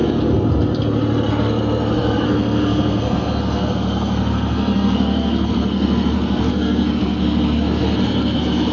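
Recording of an American LaFrance twelve-cylinder fire-engine motor running steadily, played back through the exhibit's speakers in place of the display truck's own drained engine.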